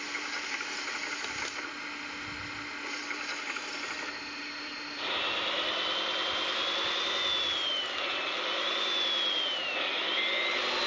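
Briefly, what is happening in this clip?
Radio-controlled scale construction machines working.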